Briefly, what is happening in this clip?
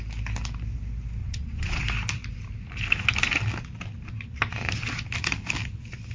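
Clear plastic LEGO parts bags crinkling and rustling as they are handled, in irregular bursts.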